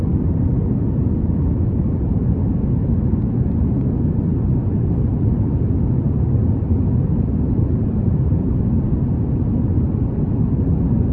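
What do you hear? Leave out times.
Jet airliner cabin noise in flight.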